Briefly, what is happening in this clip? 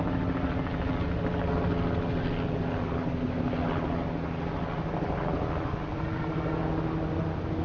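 Mil Mi-2 helicopter flying very low.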